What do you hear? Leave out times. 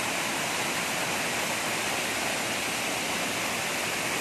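Waterfall and the rapids below it rushing steadily over rocks, a loud, even wash of water noise that does not change.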